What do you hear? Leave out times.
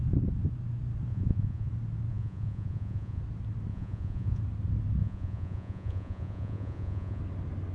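A low, steady motor hum.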